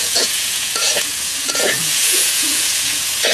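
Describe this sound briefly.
Green banana pieces frying and sizzling in a black iron karahi, with a metal spatula scraping and knocking against the pan as they are stirred.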